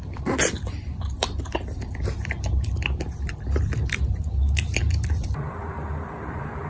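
Puppy licking and nibbling at a person's lips right at the microphone: a quick, irregular run of small wet smacks and clicks that stops suddenly about five and a half seconds in, leaving a faint steady hiss.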